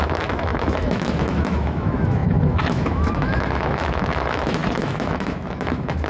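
A rapid barrage of aerial firework shells bursting, many sharp bangs and crackles close together over a continuous low rumble.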